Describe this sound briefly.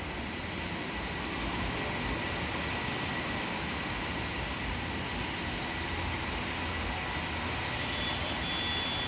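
JR Hokkaido KiHa 283 series diesel express pulling into the platform and braking.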